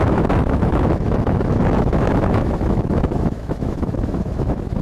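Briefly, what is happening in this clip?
Steady wind buffeting on the microphone of a camera riding on a BMW R 1250 GS Adventure cruising at speed, with the motorcycle's boxer-twin engine and tyres running underneath.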